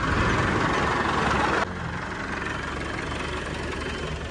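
Diesel engine of a farm tractor running steadily, with a louder rushing noise over it that cuts off abruptly about two seconds in, leaving the engine alone.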